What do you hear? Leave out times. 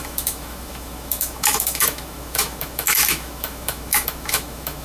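Computer keyboard keys tapped in irregular clusters of quick clicks, as hotkeys are pressed while working in 3D modelling software. Under them runs a steady low hum from a fan in the room.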